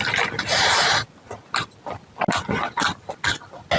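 Close-miked wet chewing and mouth smacking of a big handful of rice and fish curry eaten by hand: a loud, noisy stretch of chewing for about the first second, then a run of short, sharp wet smacks.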